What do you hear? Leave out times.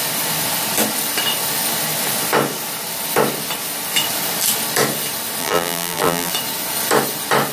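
Meat cleaver chopping a raw chicken into pieces on a thick wooden chopping block.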